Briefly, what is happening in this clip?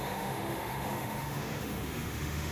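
Loud street traffic.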